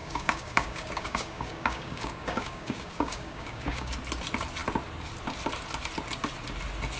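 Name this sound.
hand mixing food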